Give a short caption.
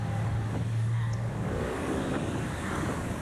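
Heavy diesel truck (Hino Ranger, J08E turbo inline-six) passing close by with a steady low engine drone, loudest as it goes past.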